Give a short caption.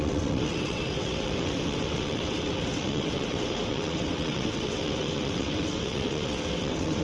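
Horizontal metal-cutting band saw running steadily, its motor humming and the blade cutting a steel bar with a high hiss.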